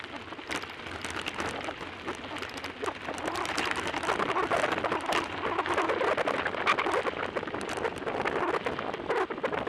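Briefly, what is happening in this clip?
Bicycle rolling along a loose gravel road: tyres crunching over the stones and the bike rattling.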